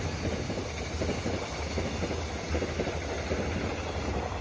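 Korail electric locomotive and Mugunghwa-ho passenger coaches passing close by at speed: a steady, loud rumble with a dense rapid clatter of wheels on the rails.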